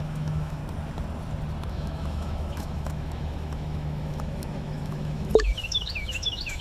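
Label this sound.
vehicle engine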